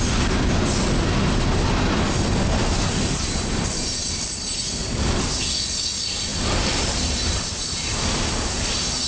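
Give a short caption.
Loaded coal train's hopper cars rolling slowly past close by: steel wheels rumbling and clacking on the rails, with a thin high wheel squeal. The sound swells and dips as each car goes by.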